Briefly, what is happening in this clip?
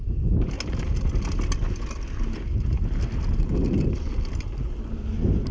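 Mountain bike riding fast down a dirt trail: wind buffeting the camera microphone over a steady crunch of tyres on dirt and gravel, with frequent sharp knocks and rattles from the bike over bumps.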